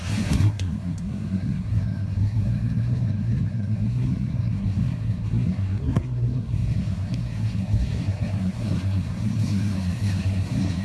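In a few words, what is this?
car engine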